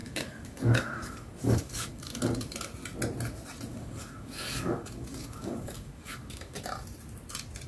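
Small craft scissors snipping through card, cutting freehand around a stamped greeting. It is a faint, steady run of short snips, a little under one a second, thinning out near the end.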